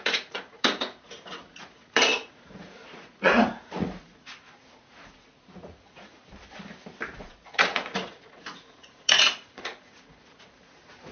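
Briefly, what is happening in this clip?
Metal binder clips being unclipped from a wooden drawing board and set down: an irregular series of sharp metallic clicks and clatters.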